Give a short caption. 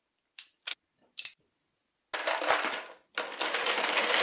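Kitchen prep sounds.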